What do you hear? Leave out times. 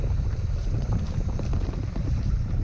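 Wind buffeting the camera's microphone on a mountain bike descending a rough dirt trail: a steady, loud low rumble, with many small clicks and rattles from the bike and tyres running over the ground.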